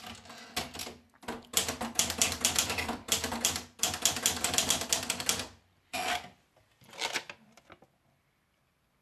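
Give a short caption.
Olivetti Lettera 25 manual portable typewriter.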